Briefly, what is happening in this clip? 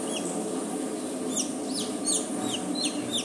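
Newly hatched chick peeping in quick runs of short, high, falling peeps.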